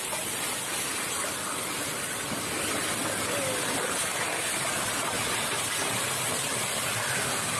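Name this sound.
wind and rain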